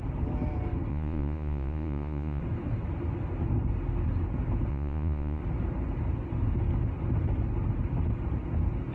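Steady low rumble of road and engine noise inside a car's cabin.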